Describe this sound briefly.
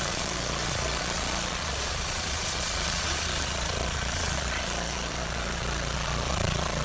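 Air ambulance helicopter running on a roadway with its rotor turning: a loud, steady heavy rotor beat with engine whine.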